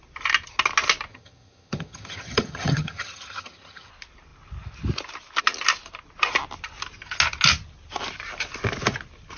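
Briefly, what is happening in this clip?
Hands handling small toy cars and their packaging: irregular clicks and taps of a diecast toy ambulance's doors and plastic parts, and the rustle of a cardboard toy box and its plastic wrapping, in short bursts with brief pauses.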